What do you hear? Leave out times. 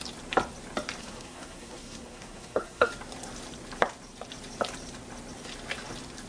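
A spatula stirring a thick cream-cheese dip in a ceramic mixing bowl.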